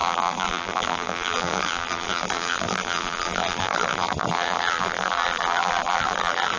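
Battery-operated walking toy animal running: the clatter of its small motor and gear mechanism, with wavering squeaks and a few sharp knocks about four seconds in.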